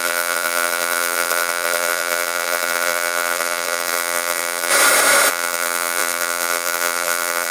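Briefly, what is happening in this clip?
Heat gun running steadily, a fan whine over a rush of hot air, blowing on embossing powder to melt it.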